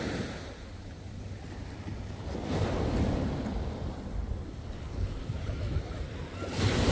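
Small waves washing onto a saltwater shore, swelling about three times. Wind rumbles on the microphone throughout.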